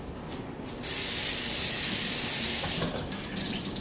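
Kitchen tap turned on and running into the sink for about two seconds, starting suddenly about a second in and cut off about three seconds in, most likely to wet a cloth.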